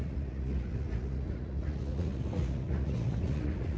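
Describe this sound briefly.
Freight train rolling by, the steady rumble of its cars' wheels on the rails.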